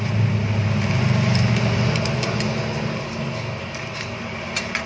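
Small river pebbles clicking against each other as a stem is pushed and stirred among them in a plant pot, a few sharp clicks around two seconds in and again near the end. A low steady drone underneath, which fades about three seconds in.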